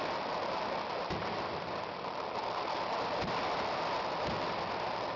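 Vedikkettu fireworks barrage: massed firecrackers going off so fast that they merge into one continuous din, with a few heavier booms standing out. The sound is loud enough to overload the microphone.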